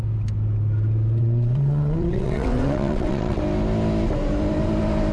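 Twin-turbocharged Infiniti G35's VQ35DE V6, heard from inside the cabin, pulling hard in second gear out of a turn. The engine note holds steady, then climbs over about a second starting some one and a half seconds in, and stays at a higher pitch while a broad rush of noise builds over it.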